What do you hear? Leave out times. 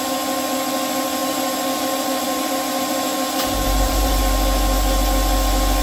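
CNC lathe turning a metal part: a steady whine from the spindle and axis drives over a broad hiss.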